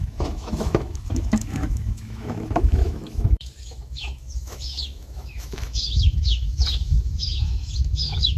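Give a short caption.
Water sloshing and splashing in a plastic basin as raw wool is washed by hand.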